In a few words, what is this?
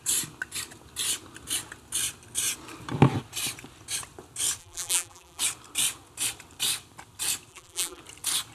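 spray can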